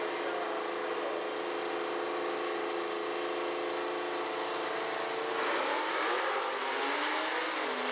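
Drag car's engine held at high, steady revs on the starting line, then launching about five and a half seconds in with a louder surge that falls in pitch as the car pulls away. The sound cuts off sharply near the end, leaving it much quieter.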